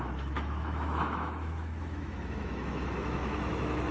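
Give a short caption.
Heavy diesel truck engine running.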